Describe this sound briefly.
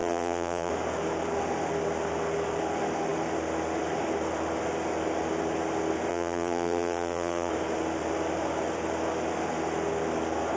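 Cessna 172's piston engine and propeller running steadily in flight, heard from inside the cabin as an even drone.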